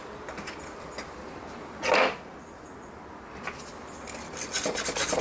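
Hand-handling sounds on a workbench as an aluminum piece is turned over and moved against ceramic soldering boards. There is one short, loud scrape about two seconds in, then a run of quick scratching and rubbing from just past four seconds.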